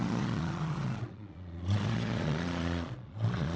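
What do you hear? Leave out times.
Mega truck's engine revved hard over and over.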